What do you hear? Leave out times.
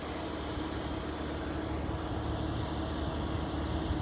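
Steady drone of a small single-engine propeller plane's engine running at low taxi power, heard from afar over outdoor rumble, growing slightly louder as it goes.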